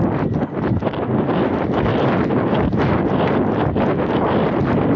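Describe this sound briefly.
Wind buffeting the microphone of a camera carried high on a kite, in gusts that swell and ease, with rapid, uneven knocking and rattling throughout.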